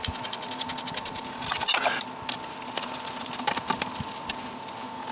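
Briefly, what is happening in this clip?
Scattered small clicks and light knocks of a plastic computer case fan and its wires being handled and fitted into a bench power supply's sheet-metal chassis.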